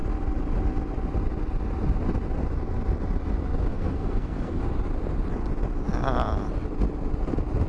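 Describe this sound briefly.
Wind rush and road noise from a Yamaha Super Ténéré XT1200Z cruising at highway speed, with its parallel-twin engine humming steadily underneath.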